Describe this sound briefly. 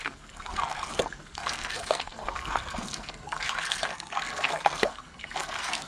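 Sea kayak paddling.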